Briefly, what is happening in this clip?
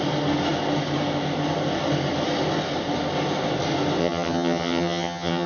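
Soundtrack for a stage performance: a steady, dense wash of noise with a few low held tones underneath and no beat.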